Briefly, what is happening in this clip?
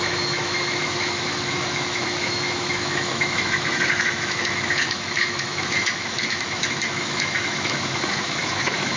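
Two-layer rotary tablet press running while it presses dishwasher tablets: a steady mechanical hum with several high, steady whines.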